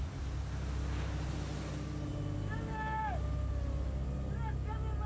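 A deep, steady low rumble, with a few short high calls over it from about two seconds in, one of them gliding down in pitch.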